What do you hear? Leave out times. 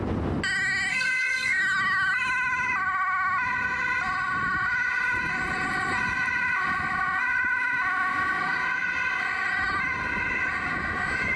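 Road traffic and wind noise.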